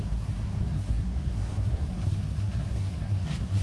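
A steady low hum and rumble, with a faint soft rustle now and then in the second half.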